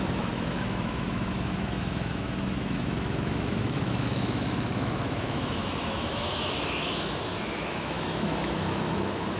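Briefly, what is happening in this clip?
Go-kart engines idling steadily, a low, even engine hum in a large hall.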